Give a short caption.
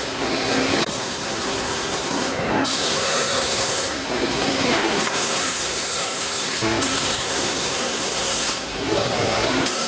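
Truck-frame robotic welding line running: dense, rasping machinery and welding noise with brief short whines now and then, changing abruptly several times.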